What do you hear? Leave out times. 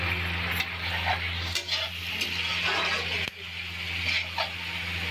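A steel spatula scraping and knocking against an aluminium kadhai as macaroni is stirred and fried in spiced oil, over a steady hiss and a low hum.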